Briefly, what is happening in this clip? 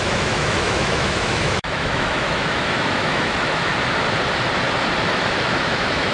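Steady rushing of whitewater river rapids.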